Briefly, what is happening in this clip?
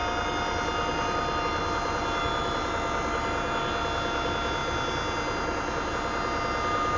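A truck trailer's hydraulic lift gate cycling.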